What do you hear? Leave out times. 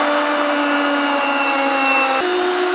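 Countertop blender motor running steadily while it purées avocado with rapeseed oil being poured in to emulsify it. Its hum sags slightly.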